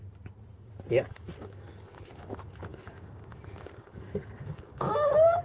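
Car door hinges creaking as the door swings open: a short squealing, slightly rising creak near the end. It follows a few soft clicks and rustles from the glove box.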